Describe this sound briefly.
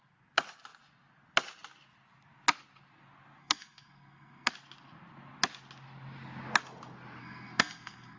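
Hammer driving a felling wedge into a tree's saw cut to tip the tree.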